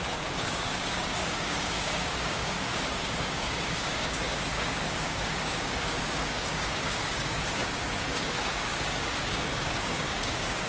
São João, Portugal - Rainstorm Lisbon
Rainstorm in Lisbon.
Sounds of Rain, thunders and airplanes.
ZoomH4n